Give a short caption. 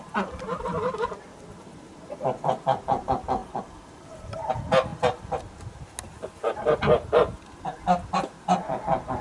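Geese honking and cackling in repeated bursts of quick calls through the whole stretch.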